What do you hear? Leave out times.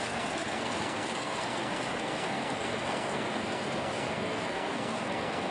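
CS-1 gyratory sifter, an all-metal stacked-deck machine, running while sifting flour and coffee beans: a steady mechanical rumble with a fine continuous rattle.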